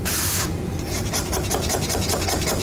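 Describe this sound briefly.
A safety razor blade shaving the compressed-paper tip of a blending stump into a cone.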